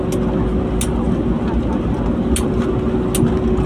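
Steady cabin noise inside an airliner rolling slowly on the ground after landing: a low rumble with a steady hum, and three sharp clicks or rattles spread through it.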